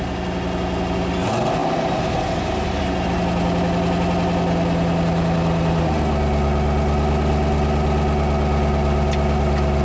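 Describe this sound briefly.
Hot rod car engines idling, with a deep steady note.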